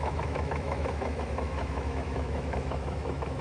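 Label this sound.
diesel engine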